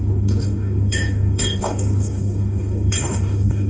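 Metal fork stirring salad in a glass bowl, clinking against the glass a few times.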